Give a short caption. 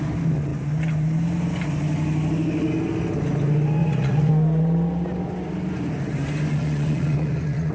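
Classic cars rolling past slowly with engines running.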